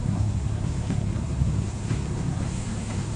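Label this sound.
boat engine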